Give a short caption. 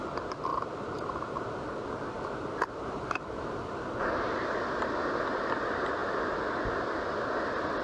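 Steady rushing roar of a tall waterfall, Kynrem Falls.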